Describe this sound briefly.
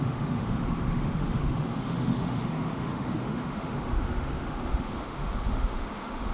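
Tram running along its rails: a dense low rumble of wheels and running gear under a faint, steady whine.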